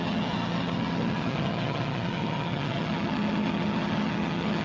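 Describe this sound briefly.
Yamaha Tracer 9 GT's three-cylinder engine pulling through the gears while riding.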